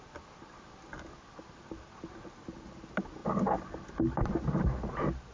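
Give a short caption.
Underwater sound through a camera's waterproof housing as a spearfisher handles a speared fish and speargun.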